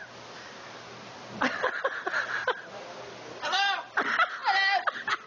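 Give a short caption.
Macaw making speech-like calls and squawks in three short bursts, the last with a rising and falling warble.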